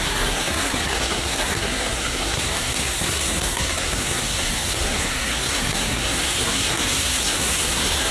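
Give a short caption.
Steady rain falling, with drops pattering on an umbrella overhead and a low city rumble underneath.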